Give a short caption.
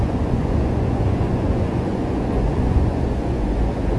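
Steady rushing of water at a river intake weir, a dense low noise without pitch.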